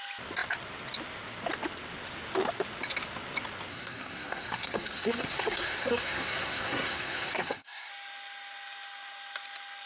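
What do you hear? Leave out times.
Vegetables sizzling in a frying pan, with scattered clicks and scrapes of a wooden spatula stirring them.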